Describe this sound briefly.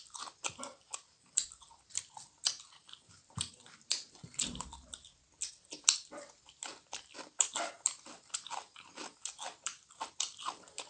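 Close-miked mukbang eating: a man chewing and biting a mouthful of rice, leaves and pork dry fry, with many irregular sharp wet mouth clicks and smacks.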